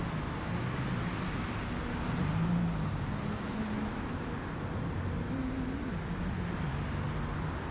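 City street traffic at an intersection: cars running and passing, heard as a steady rushing noise with a low engine hum.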